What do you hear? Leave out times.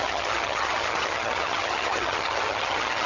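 A shallow woodland brook flowing over stones in a small riffle: a steady, unbroken rush of running water.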